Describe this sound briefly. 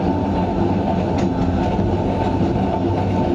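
Kintetsu 260 series narrow-gauge electric train running steadily, heard from the driver's cab: the loud hum and growl of its nose-suspended traction motors and gears over the noise of wheels on rail.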